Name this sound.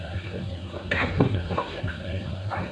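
fork on pan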